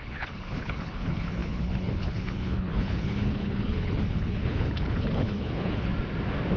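Wind rushing over the microphone as a mountain bike descends a dirt trail at speed, with tyres rolling over dirt and scattered knocks and rattles from the bike.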